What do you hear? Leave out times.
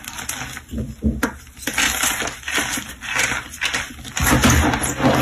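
Hands crushing and crumbling blocks of reformed gym chalk in a tub of loose chalk powder: dry crunching and crumbling in irregular bursts, with brief quieter pauses between squeezes.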